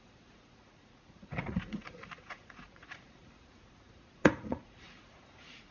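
Small taps and clicks of a silicone spatula dropping dollops of whipped cream onto a sponge cake sheet, then a sharp knock about four and a half seconds in as a kitchen utensil is handled, followed by faint scraping as a metal offset spatula starts spreading the cream.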